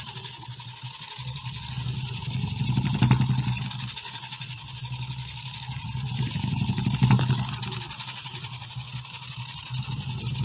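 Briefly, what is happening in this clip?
A homemade vibrating scribble bot runs on a battery-powered small motor, buzzing steadily while its felt-tip pen legs jitter on paper. The buzz swells and fades a few times as the bot wanders.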